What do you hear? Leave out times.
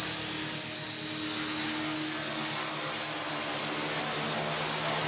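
Small radio-controlled model helicopter hovering, giving a steady high-pitched whine over a lower hum.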